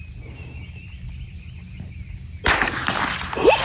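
A single shot from a Henry Golden Boy .22 LR lever-action rifle about two and a half seconds in: one sharp crack, followed by a second, quieter crack a fraction of a second later. Before it, faint steady insect chirring.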